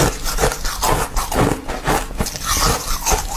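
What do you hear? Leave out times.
Frosty ice chunks being crunched between the teeth close to the microphone: a steady run of crisp cracks and crunches.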